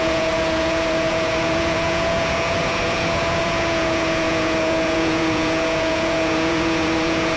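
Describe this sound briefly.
Aerobird Extreme RC airplane's electric motor and propeller whining steadily at an almost fixed pitch, with a loud, even rush of noise over it, heard through the camera carried on the plane.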